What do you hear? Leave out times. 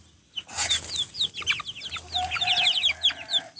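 Young chickens clucking and cheeping, with rapid pecking and dabbling as they and a Muscovy duck eat from a feed bowl. Two louder, brief flurries stand out.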